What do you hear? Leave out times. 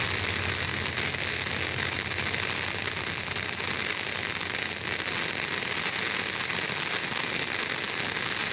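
Pyro Demon "Amazing Fountain" consumer firework fountain spraying sparks with a loud, steady hiss and crackling.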